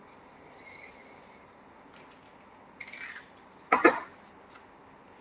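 A person coughing, a short double cough about four seconds in, over faint room tone, with a soft rustle just before it.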